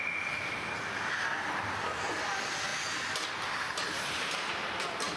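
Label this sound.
referee whistle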